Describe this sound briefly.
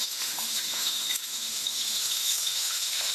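Pieces of pekasam (fermented fish) frying in hot oil with shallots, garlic and chilli in a steel wok, sizzling steadily, cooking until crisp. A metal spatula scrapes and clinks against the wok again and again as it is stirred.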